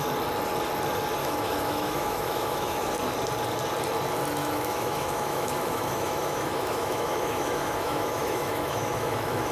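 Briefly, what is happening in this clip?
Pancake batter frying in oil on a hot pan: a steady sizzle with a faint steady whine underneath.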